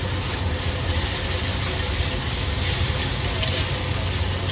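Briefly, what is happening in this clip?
Noodles, egg and greens sizzling in a steel wok while a metal spatula scrapes and clanks against the pan in irregular strokes, over a steady low hum.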